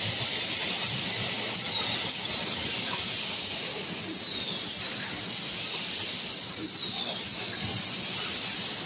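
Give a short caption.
Chicken nugget forming and coating line running.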